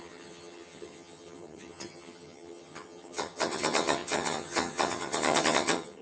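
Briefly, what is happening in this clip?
Ladle scraping and knocking rapidly against the inside of an earthenware clay pot while mashing cooked tomatoes into a wet masala.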